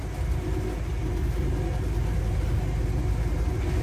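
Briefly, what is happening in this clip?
GE U20 diesel-electric locomotive running along the line, a steady engine drone and rail rumble heard from the cab.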